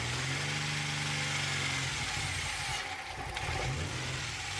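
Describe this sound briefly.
Freshly swapped-in straight-six of a BMW E46 330i running and being revved up and down again and again, its pitch rising and falling with each rev.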